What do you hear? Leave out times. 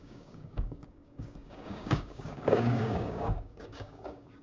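Plastic shrink wrap being torn and crinkled as it is pulled off a cardboard card box.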